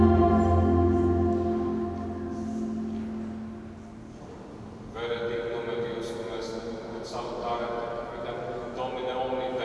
Moscow Immaculate Conception Catholic Cathedral - Novus Ordo